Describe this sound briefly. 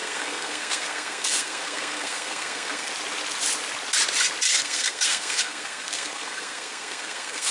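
Small plastic snow shovel scooping and scraping snow in short, irregular strokes.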